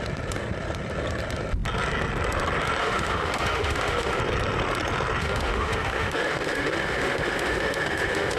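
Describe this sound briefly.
Kalita hand-cranked coffee mill grinding coffee beans. Scattered sharp cracks and crackles come first.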